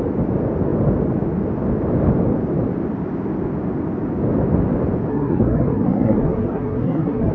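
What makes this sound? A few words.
wind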